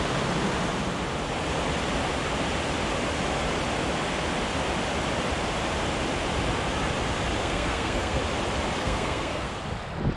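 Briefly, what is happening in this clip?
Steady rushing of the Maitland River's whitewater rapids, an even noise of flowing water.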